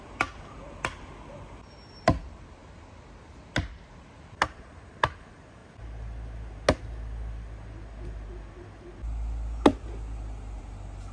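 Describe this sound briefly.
Axe blows chopping into a teak root stump.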